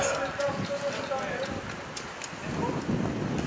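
Indistinct voices calling across an outdoor training pitch, with a light patter of running footsteps and scattered sharp clicks on grass.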